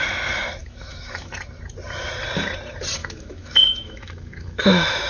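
Domestic cat chewing and crunching a mix of dry kibble and wet food, close to the microphone, in three bouts of about a second each. A short high squeak comes a little past two-thirds of the way in.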